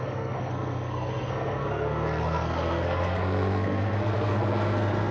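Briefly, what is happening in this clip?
Emergency vehicle siren in a fast yelp.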